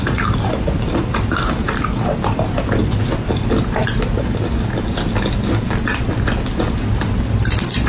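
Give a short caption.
Close-miked eating of raw marinated shrimp: shells cracking and peeling under the fingers, with wet chewing and sucking. The sounds come as scattered clicks and short slurps.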